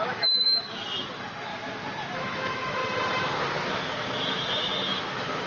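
Busy street traffic noise around a slow-moving road procession: vehicles running, with indistinct voices in the background. A short, louder burst comes just under half a second in.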